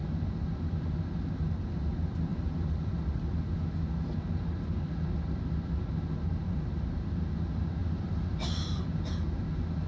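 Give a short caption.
Airbus A380 cabin noise on final approach: a steady low rumble of the engines and airflow, with flaps extended.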